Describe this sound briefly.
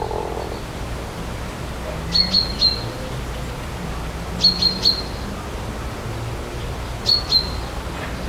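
Ex-battery hens purring.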